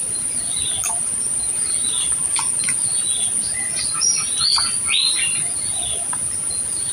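Small birds chirping in short scattered calls, loudest around the middle, over a steady high-pitched whine.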